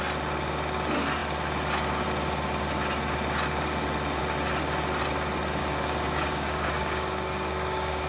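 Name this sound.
paver engine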